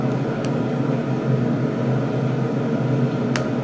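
Steady low room hum, with two sharp small plastic clicks near the end as a toy car launcher is handled.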